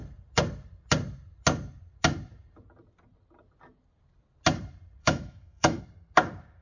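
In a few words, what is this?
wood striking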